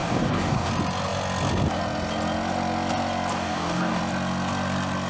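Boston Dynamics LS3 legged pack robot's onboard engine running with a steady droning hum as the robot walks.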